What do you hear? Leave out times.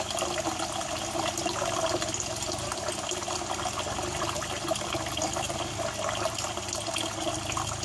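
Water running from a corrugated hose into a pond, a steady splashing trickle with many small bubbling clicks.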